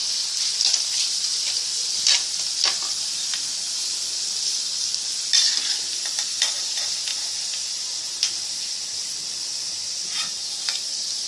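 Onion pakoras deep-frying in hot oil in a wok, a steady sizzle, with a metal spoon clinking sharply against the wok and plate several times as the fried pakoras are lifted out.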